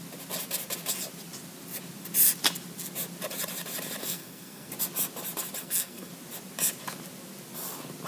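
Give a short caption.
Pen scratching on paper in short, irregular strokes as lines and winding coils are drawn.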